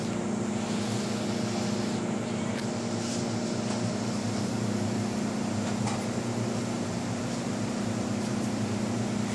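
An MTR M-Train car standing at a platform with its doors open, with its air-conditioning and onboard equipment giving a steady hum that carries a few low, even tones.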